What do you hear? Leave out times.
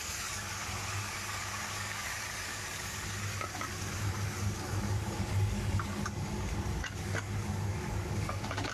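Hot oil and spices sizzling in a steel kadhai as thick ground onion-tomato gravy goes in.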